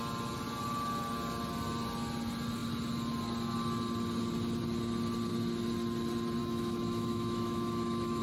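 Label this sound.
hydraulic pump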